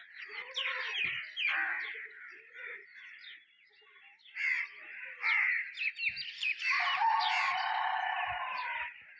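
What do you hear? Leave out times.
Many small birds chirping on and off.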